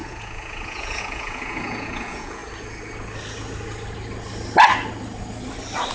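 Dachshund puppies at play, one giving a short, loud bark about four and a half seconds in and a fainter one near the end, over steady background noise.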